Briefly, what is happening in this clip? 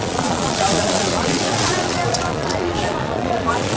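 Busy market chatter, many voices overlapping.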